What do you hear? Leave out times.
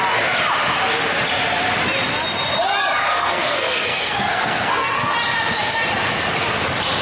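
Basketball game in a gym: a ball bouncing on the hardwood court amid voices calling out from players and the sidelines, all echoing in a large hall.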